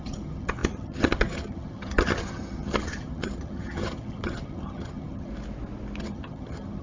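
A pencil being sharpened: faint, irregular crunching scrapes in short strokes, thickest in the first half and thinning out toward the end.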